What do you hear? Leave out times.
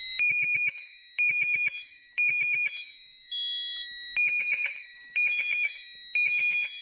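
Several fire alarm horns and horn/strobes sounding together in a system-wide alarm set off by a duct smoke detector.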